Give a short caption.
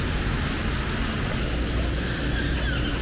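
Wind rumbling on the microphone, with a few faint chirping bird calls over it.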